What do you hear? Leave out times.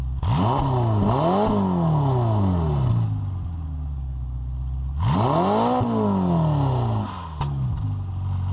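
Ferrari California T's twin-turbo V8 heard at the tailpipes: idling steadily.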